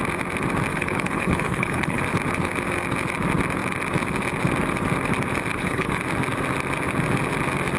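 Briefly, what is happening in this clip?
Ducati 1098S L-twin engine running at cruising speed, heard from the bike's tail camera along with wind and road noise.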